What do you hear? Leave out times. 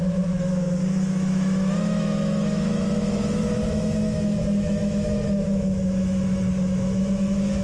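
FPV racing quadcopter's brushless motors and propellers whining, heard from the onboard camera.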